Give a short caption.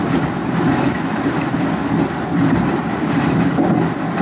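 Beko WTK104121W front-loading washing machine tumbling a load in its wash cycle: water and clothes slosh and splash in the turning drum, with irregular splashes over a steady running noise.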